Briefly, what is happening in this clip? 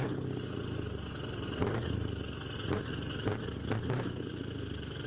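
Scania R580's 16-litre V8 idling through a straight open-pipe side exhaust: a loud, uneven, pulsing run.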